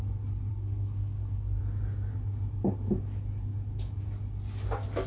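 A steady low hum, with two light knocks a little before three seconds in and soft clatter near the end from a spatula and a glass mixing bowl being handled.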